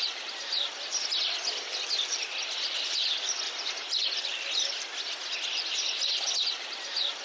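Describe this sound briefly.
Small birds chirping over a steady outdoor background hiss. The short, high chirps come again and again throughout.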